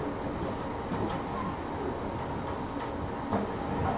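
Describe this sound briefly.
Running noise heard from inside a JR Hokkaido 733 series 3000-subseries electric train at a steady speed: a continuous rumble of wheels on rail with a faint steady hum. A few separate wheel knocks over the rails break it.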